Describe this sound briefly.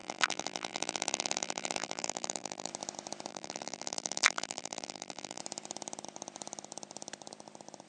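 Radio-controlled model airplane's small engine running with its propeller spinning, a fast, even buzz.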